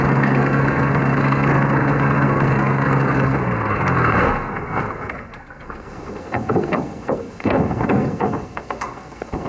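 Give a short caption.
Kolb ultralight aircraft engine running at idle while taxiing.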